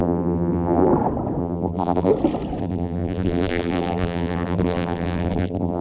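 Kayak paddle strokes through sea water, the blades splashing in a few times over a steady wash of water against the kayak's hull.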